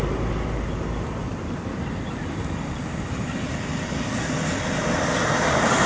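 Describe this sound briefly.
Lorries, the nearer a DAF box truck, driving past: diesel engines running with tyre noise on the road.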